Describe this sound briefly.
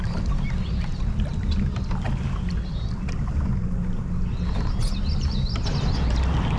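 Jackson Bite FD pedal-drive kayak under way: a steady low rumble with light water splashes and small ticks scattered through it.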